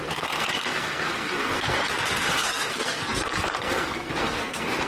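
Skis sliding and scraping over packed snow, uneven, with a few sharp scrapes.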